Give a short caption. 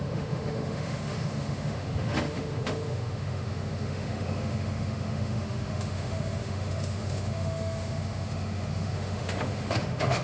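Hitachi amphibious excavator's diesel engine running steadily under work as it swings the boom and digs with the bucket, with occasional sharp knocks.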